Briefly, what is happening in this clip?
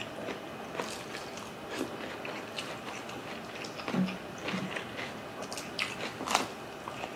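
Close-miked chewing and mouth smacking of two people eating by hand, with many sharp, wet clicks at irregular intervals.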